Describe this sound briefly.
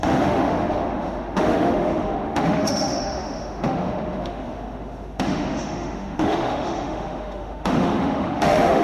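Padel rally.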